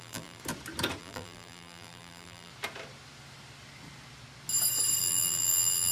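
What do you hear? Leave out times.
A few sharp metallic clicks and knocks.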